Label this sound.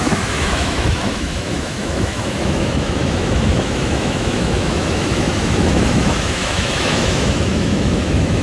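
ocean waves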